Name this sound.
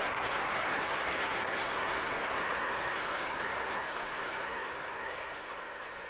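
audience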